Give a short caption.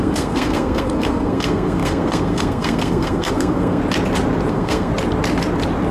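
Plastic 3x3 Rubik's cube being turned quickly by hand: a fast, irregular run of clicks and clacks as the layers snap round, a few turns sharper than the rest.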